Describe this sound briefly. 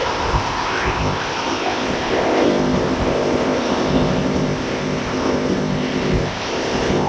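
Ocean surf washing onto a sandy beach in a steady wash, with wind buffeting the microphone.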